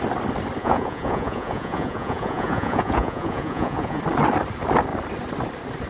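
Wind buffeting the microphone over the low, steady rumble of a two-wheeler being ridden slowly.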